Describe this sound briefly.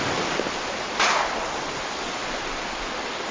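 Ocean waves surging and washing in slow swells.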